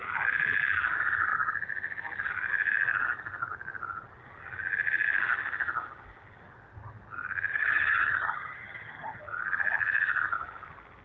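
Frog croaking: a series of pulsed calls, each about a second long, repeating every two to three seconds.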